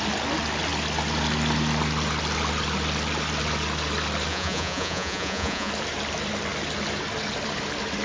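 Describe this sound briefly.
Small backyard waterfall spilling over boulders into a rocky stream bed, a steady rush and trickle of water, with a low steady hum underneath.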